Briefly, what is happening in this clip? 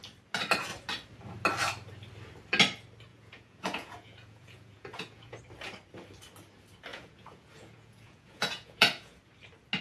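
Cutlery clinking and scraping on plates as people eat, in irregular sharp clicks with a few short scrapes.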